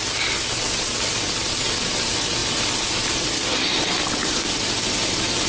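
Steady hiss of an old film soundtrack, with faint paper rustling about half a second in and again around four seconds in.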